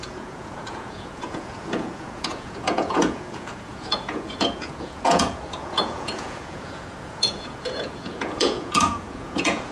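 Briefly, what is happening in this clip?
Irregular metallic clicks and clinks of pliers and rear drum brake hardware being handled as the parking brake cable is hooked back onto the brake shoe lever.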